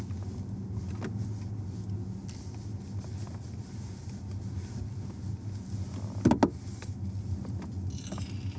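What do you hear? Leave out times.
Steady low road and engine drone heard from inside a moving car's cabin.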